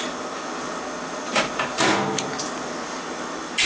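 Several short clicks and knocks from things being handled, the loudest a clunk about two seconds in that rings briefly, over a steady room hum.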